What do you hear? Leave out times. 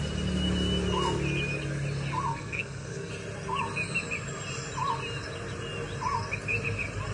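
Birds calling.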